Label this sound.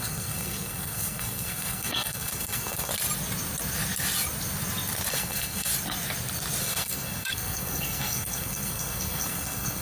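water, insect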